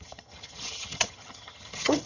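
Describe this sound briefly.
Paper sketchbook pages rustling and crinkling as they are handled and turned.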